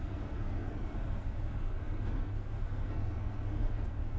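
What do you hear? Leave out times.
UTTZ-6241.01 (MAZ-203T) trolleybus under way, heard from the driver's cab: a steady low rumble of the running gear and tyres on the snow-covered road, with a few faint ticks from the body.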